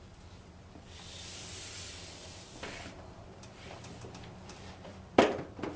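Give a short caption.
Large display boards being shifted by hand against a whiteboard.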